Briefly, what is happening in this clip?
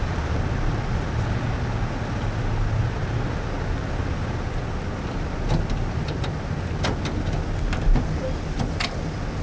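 Car engine starting and being revved, its pitch rising and falling several times as it pulls away.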